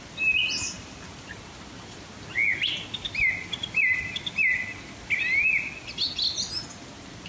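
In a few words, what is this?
songbird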